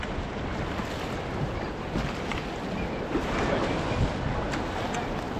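River water rushing and splashing around an inflatable raft as the crew paddles forward, with the scattered splashes of paddle blades dipping into the water.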